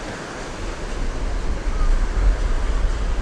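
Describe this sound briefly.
Small Black Sea waves washing onto a sandy beach, with a murmur of distant beachgoers' voices.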